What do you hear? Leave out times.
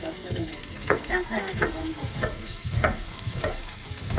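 Sliced onions sizzling in hot oil in a nonstick frying pan, stirred with a wooden spatula that knocks and scrapes against the pan many times.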